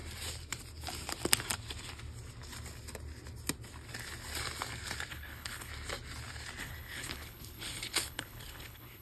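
Thin disposable gloves rustling and crinkling as they are pulled on and the fingers worked into them, with sharp little snaps now and then as the material is stretched.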